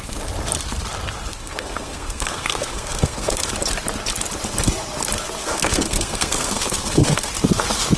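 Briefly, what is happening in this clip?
A Chromag Stylus steel hardtail mountain bike rolling fast down a dirt singletrack: tyre rumble on the dirt and leaves, with the bike clattering and clicking over the bumps.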